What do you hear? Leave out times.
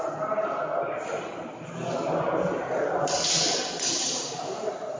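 Steel cut-and-thrust sword blades clashing in a sparring bout: many sharp, ringing strikes scattered unevenly through, some in quick clusters, over background voices.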